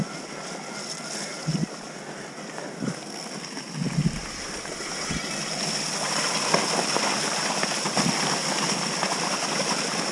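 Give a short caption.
Mountain bike ridden fast down a wet, muddy woodland trail.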